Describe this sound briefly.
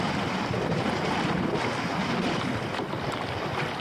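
Wind rushing across the microphone over water splashing and lapping around a kayak as it is paddled through shallow water, with a few short knocks.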